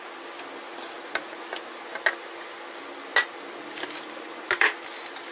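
Hard plastic toy submarine hull and its clip-on propeller engine unit clicking and knocking as they are handled and fitted together: half a dozen scattered sharp clicks, the loudest a quick double knock about four and a half seconds in.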